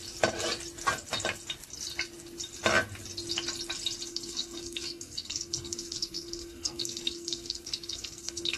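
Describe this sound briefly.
Chopped garlic sizzling in hot oil in a metal wok, with a metal ladle scraping and clinking against the pan as it is stirred.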